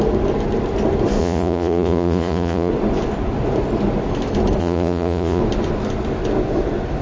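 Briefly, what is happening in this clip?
Seoul Metro Line 2 subway train running, heard from inside the carriage.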